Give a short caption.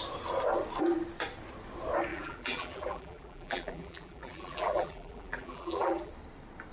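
Boiled chicken and dal with their cooking liquid tipped into a pot of spiced broth.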